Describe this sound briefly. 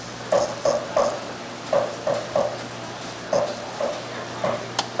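Speech in short bursts over a steady low hum.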